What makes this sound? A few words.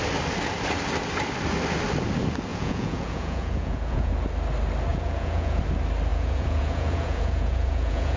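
diesel locomotive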